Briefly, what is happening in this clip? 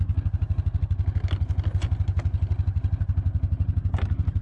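ATV engine running steadily as the quad is ridden.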